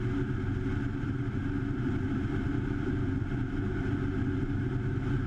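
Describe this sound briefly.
Motorcycle engine running steadily at road speed, with wind rushing over the bike-mounted camera.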